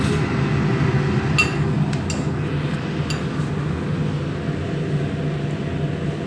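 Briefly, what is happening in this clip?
Steady hum of a kitchen range hood fan, with a few sharp clinks of metal utensils against dishes.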